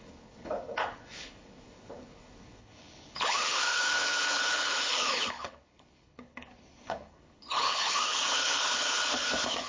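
DeWalt XRP cordless drill driving wood screws through a pine block into a 2x4 frame. It makes two runs of about two seconds each, its motor whine rising to a steady pitch and dropping off as the trigger is released. A few light knocks of wood being handled come before the first run.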